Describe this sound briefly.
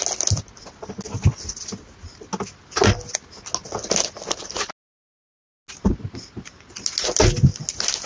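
Plastic snack wrappers crinkling and rustling, with a few sharp knocks and clicks as packets and a small juice box are handled and set into a cardboard basket.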